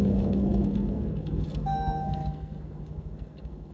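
Steady engine hum and tyre road noise heard from inside a pickup truck's cab while driving, the engine note dropping slightly in pitch a little past a second in. A short high tone sounds about halfway, and the sound breaks off abruptly near the end.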